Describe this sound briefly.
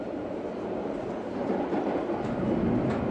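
Interior running noise of a London Underground Metropolitan line train: a steady rumble and hiss from wheels on rails, growing gradually louder.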